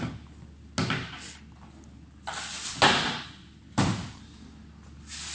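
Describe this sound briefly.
Knocks and scraping as a bench seat is fitted across an inflatable PVC boat and the oars are handled.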